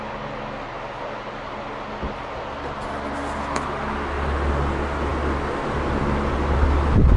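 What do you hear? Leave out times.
Mid-1940s Westinghouse Power Aire 16-inch oscillating desk fan (model 16PA2) running on high: a steady motor hum under the rush of air from its Micarta blades.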